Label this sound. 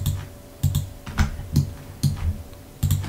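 computer mouse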